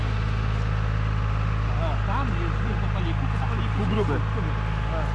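A heavy machine's diesel engine idling with a steady low hum, with people talking over it.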